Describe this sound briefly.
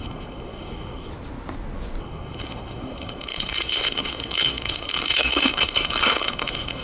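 Foil trading-card booster pack crinkling and tearing as it is handled and ripped open.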